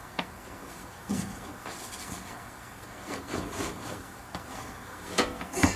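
Knocks, clunks and scraping as a furnace blower assembly is handled and slid into place in the furnace cabinet, with a sharp click about two-thirds of half a second in and louder knocks near the end.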